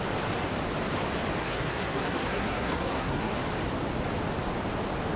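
Shallow ocean surf washing in and breaking into foam: a steady, even rush of water.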